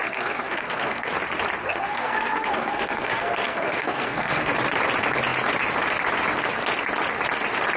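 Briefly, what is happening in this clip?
Audience applauding steadily, dense clapping with a few voices and brief calls from the crowd.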